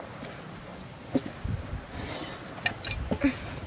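Pliers and hand tools clinking while a small rubber tyre is worked off its steel rim and handled: a few scattered sharp clicks and clinks, with soft thuds of the tyre and a brief scrape.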